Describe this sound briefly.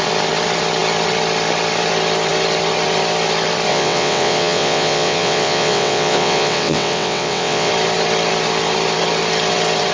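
Steady machine hum.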